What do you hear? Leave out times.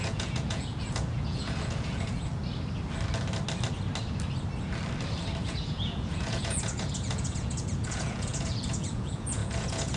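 Steady low outdoor rumble.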